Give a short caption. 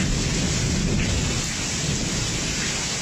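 Heavy thunderstorm rain pouring steadily.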